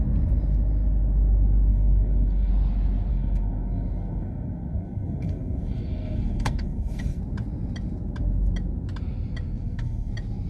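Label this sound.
car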